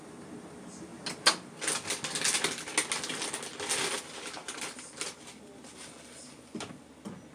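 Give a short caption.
Kitchen clatter: a sharp click.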